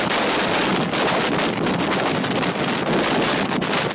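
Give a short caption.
Jet blast from a twin-engine airliner at takeoff thrust: loud engine noise and blasting air battering the microphone, with many bumps as the camera is tossed about.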